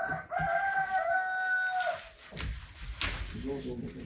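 A rooster crowing: one long call of about two seconds that steps down slightly in pitch before it ends. Two sharp clicks follow near the end.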